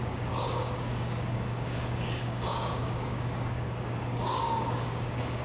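A woman breathing hard during a barbell hamstring exercise: about four sharp, breathy exhalations spaced a second or two apart, over a steady low hum.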